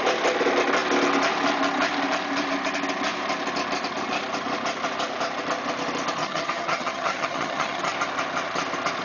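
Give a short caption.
Yamaha 540 air-cooled two-stroke snowmobile engine in a homemade go-kart, revved repeatedly so its pitch climbs and falls again and again.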